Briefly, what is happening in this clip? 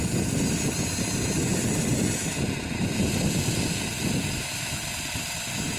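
Electric motors of a radio-controlled model excavator whining as it digs, swings and dumps soil. The high whine stops and starts again with each movement of the arm and turntable, over a steady low rumble.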